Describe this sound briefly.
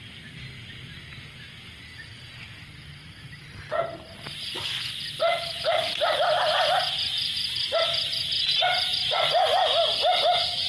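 Night insects trilling steadily.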